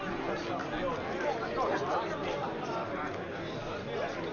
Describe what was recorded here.
sunday, antique market, slowly walking through indoor (loggia) and outdoor ambiences, voices - small talks, bargaining, cars, moped, steps